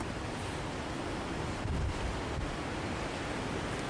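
Steady rushing outdoor wind noise, even and unbroken, with a couple of soft low thumps about two seconds in.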